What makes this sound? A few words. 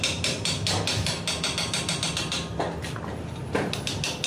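metal tapping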